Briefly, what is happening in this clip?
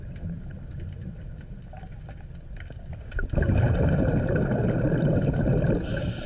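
Underwater recording of a scuba diver breathing through a regulator, over a steady low underwater rumble with scattered clicks.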